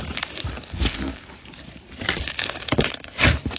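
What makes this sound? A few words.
slime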